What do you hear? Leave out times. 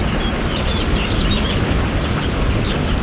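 Small birds chirping, many short high calls scattered throughout, over a steady low background rumble.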